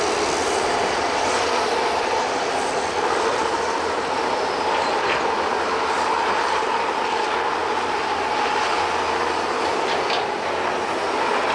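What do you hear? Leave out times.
Hydraulic excavators digging mud: steady diesel engine and hydraulic noise, with a few sharp metallic clanks scattered through it.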